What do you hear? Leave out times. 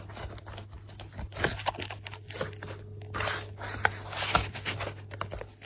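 Paper pages of a thick textbook rustling and being handled.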